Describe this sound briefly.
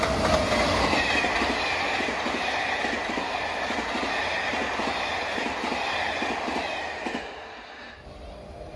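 TGV inOui high-speed train passing through the station.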